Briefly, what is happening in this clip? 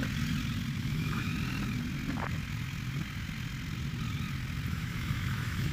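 Yamaha MT-09's three-cylinder engine running at low revs as the motorcycle rolls slowly.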